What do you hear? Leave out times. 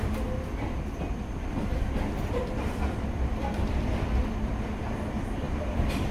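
Piccadilly line 1973 Tube Stock train heard from inside the carriage while running: a steady rumble of wheels on rail with irregular clicks and knocks over the rail joints.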